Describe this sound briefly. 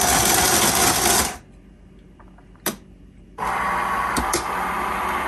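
De'Longhi TrueBrew coffee maker's built-in burr grinder grinding beans.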